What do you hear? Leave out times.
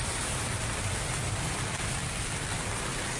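Heavy rain pouring steadily onto a waterlogged road, a dense even hiss.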